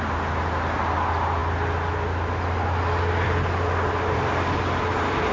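Steady low background rumble with a faint, even hum over it.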